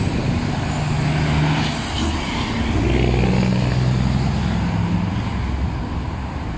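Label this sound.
road traffic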